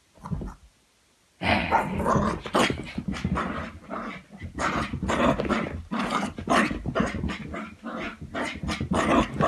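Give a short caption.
A cavapoo puppy panting hard and scuffling on carpet while it tears around in a bout of zoomies. The sound is irregular.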